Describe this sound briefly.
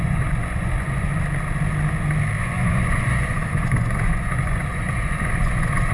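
Motorcycle engine running steadily at road speed, mixed with wind and road noise on the mounted camera's microphone.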